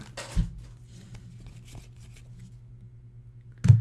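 Foil wrapper of a trading-card pack crinkling and tearing faintly as the pack is opened and the cards are slid out, in a few scattered rustles in the first second or so. A short thump just before the end.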